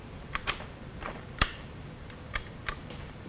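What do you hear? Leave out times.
Scattered light metallic clicks and taps from hands working an AK rifle's receiver, pressing on the freshly fitted trigger-group pins.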